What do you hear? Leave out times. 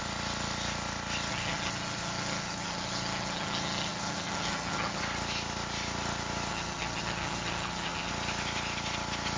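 Pressure washer running steadily: its motor and pump drone under the hiss of the spray as it blasts dirt and grease off a transmission case.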